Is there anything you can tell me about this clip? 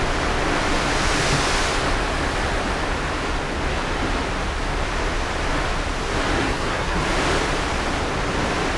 Soundscapes > Other
Helicopter leaving ship and message from captain
The Netherlands Coastguard helicopter leaving the Sky Princess cruise ship after picking up a patient for a medical emergency. About 2 minutes in you can hear the captains announcement over the tannoy.
coast, coastguard, emergency, evacuation, helicopter, medical, north, ocean, sea, ship